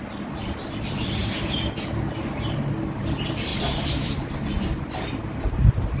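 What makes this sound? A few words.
parrot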